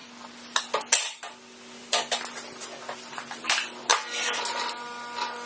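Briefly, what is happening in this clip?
Baileigh BB-4816M electromagnetic sheet metal brake in repeated use: a busy run of metallic clanks, clicks and rattles from the sheet and the bending leaf. Under it is a steady electrical hum from the clamping magnet, which cuts off and comes back several times as the clamp is released and re-energised between bends.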